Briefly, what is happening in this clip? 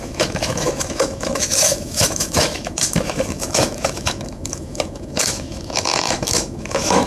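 Cardboard and clear plastic toy car packaging being torn open and crinkled by hand.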